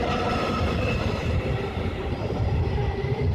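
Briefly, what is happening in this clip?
Queensland Rail electric multiple-unit train running past along the platform, its wheels rumbling on the rails.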